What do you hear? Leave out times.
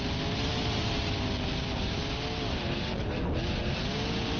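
Toyota GT86 drift car heard from onboard: its engine revs climb and fall repeatedly through a drift run, joined by long stretches of tyre screech that come and go.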